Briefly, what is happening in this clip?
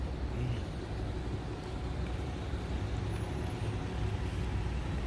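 Diesel engine of a semi truck idling steadily close by, a constant low rumble.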